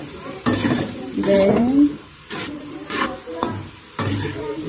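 Metal utensil scraping and stirring pork intestines around a wok in repeated strokes, with frying sizzle underneath.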